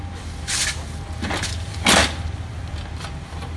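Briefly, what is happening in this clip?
Plastic clicks and scrapes from hands working on the rear cover and parts of an HP Color LaserJet Pro M181fw printer.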